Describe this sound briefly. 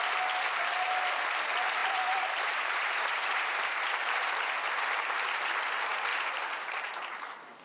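Audience applauding.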